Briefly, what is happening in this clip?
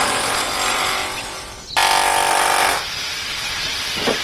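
A power tool cutting wood, running in several long stretches that stop abruptly, with short quieter breaks between.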